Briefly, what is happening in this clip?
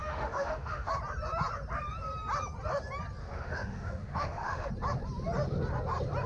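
A team of sled dogs in harness barking and yelping in an excited chorus, many voices overlapping, eager to run at a race start. A steady low rumble lies underneath.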